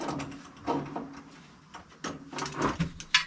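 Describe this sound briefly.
Metal knocking, clanking and scraping as the twisted blade guide of a Woodland Mills HM130 MAX bandsaw mill is worked on by hand.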